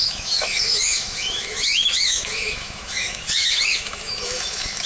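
Small songbirds chirping, with clusters of short, high chirps that rise and fall and come in quick succession.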